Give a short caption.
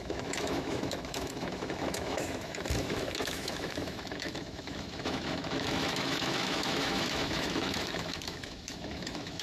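Heavy thunderstorm rain pouring down steadily.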